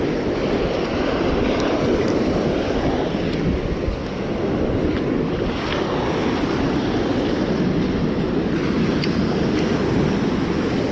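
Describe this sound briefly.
Rough storm surf breaking and washing up the sand, with wind buffeting the microphone: a steady, deep rushing noise with no letup.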